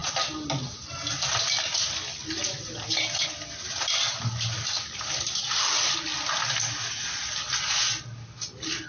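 Hands breaking and crumbling a gritty sand-cement block into a shallow bowl of water: irregular crunching and crackling with small splashes, turning to wet squelching as the sandy paste is squeezed between the fingers near the end.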